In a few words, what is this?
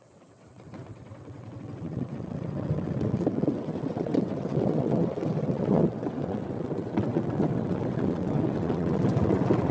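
handling noise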